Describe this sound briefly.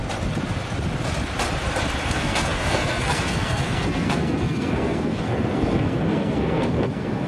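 Train running on the rails: a steady rumble with the clicking of wheels over rail joints.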